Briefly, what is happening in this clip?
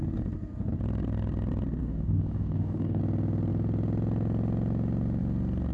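Triumph Scrambler 1200 XC's parallel-twin engine running under way through city traffic, its pitch stepping at a few brief breaks as gears change.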